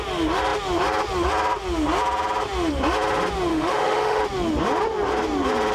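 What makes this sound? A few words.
motorcycle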